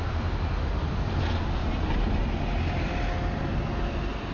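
City street traffic with double-decker buses running close by: a steady low rumble of engines and tyres under continuous street noise.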